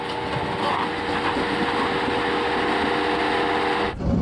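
Jeep Gladiator crawling over granite boulders: a steady rasping scrub of tyres grinding on rock, with a faint steady hum beneath. It stops abruptly about four seconds in.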